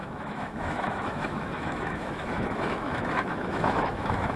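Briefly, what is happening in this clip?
Dog sled runners scraping and hissing over a packed snow trail, with wind buffeting the microphone.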